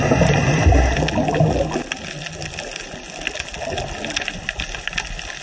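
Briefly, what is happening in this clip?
Scuba diver's exhaled bubbles heard underwater.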